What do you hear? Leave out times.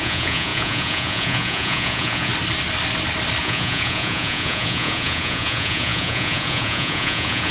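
Bathtub tap running steadily, its stream pouring into a tub of foamy bath water.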